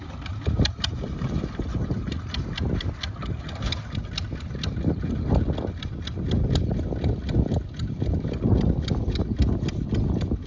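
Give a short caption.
Single-cylinder diesel engines of two-wheel walking tractors chugging under load as they haul trailers of rice sheaves.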